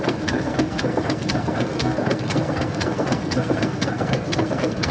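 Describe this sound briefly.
Burrell Gold Medal steam tractor running, its motion work and valve gear giving a fast, even mechanical clatter.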